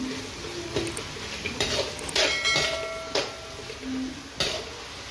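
Spoon and glass bowl clinking and knocking against a steel kadai as chopped carrot is tipped in and stirred, about seven sharp clinks with one ringing briefly about two and a half seconds in, over a low sizzle of onion and tomato frying in oil.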